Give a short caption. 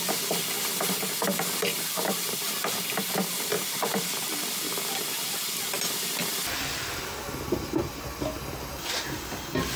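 A wooden spoon stirring and scraping bean seeds and chopped greens in a frying pan, with scattered clicks of the spoon against the pan.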